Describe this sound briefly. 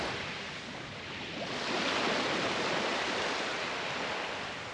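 Small waves washing up onto a sand beach.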